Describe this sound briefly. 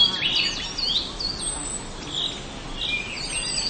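A dense chorus of small birds chirping and twittering, many short high calls overlapping without a break.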